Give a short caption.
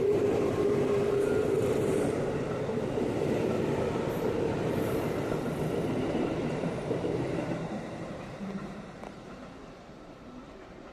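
JR West 221 series electric train running out past the platform, its traction-motor whine rising in pitch as it gathers speed over wheel and rail noise.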